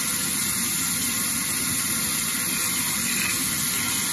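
Cold tap water running in a steady stream over two hard-boiled eggs held in a hand and splashing into a stainless steel sink, cooling the eggs so the shells peel easily.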